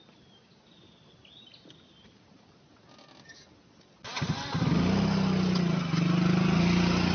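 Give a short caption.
Small automatic motor scooter's engine running as it rides along a muddy track.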